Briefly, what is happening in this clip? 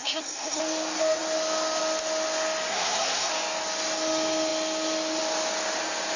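Circular saw mounted in a Triton Workcentre, running steadily with its dust extractor, starting up at the outset. About five passes of board through the blade cut finger joints, each a rougher rasping over the steady whine, the motor pitch sagging slightly under load.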